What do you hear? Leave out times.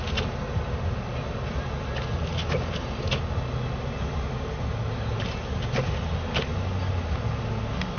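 Wind-driven snow and ice pellets ticking irregularly against a car windshield, over a low, uneven rumble heard from inside the cabin.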